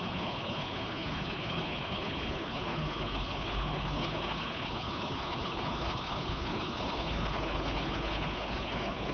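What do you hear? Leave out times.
Airbus A220's Pratt & Whitney geared turbofan engines running at taxi thrust: a steady whine over a rushing hiss, growing a little louder as the jet comes closer.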